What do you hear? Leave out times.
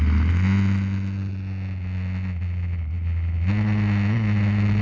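Pit bike's small single-cylinder engine heard onboard, revving up and down.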